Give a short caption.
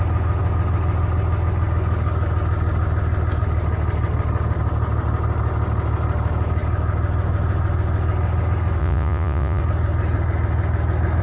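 A 1959 Walter truck's Detroit Diesel 6-71, a two-stroke inline-six diesel, running steadily with a deep drone while driving, heard from inside the cab through a phone in a shirt pocket.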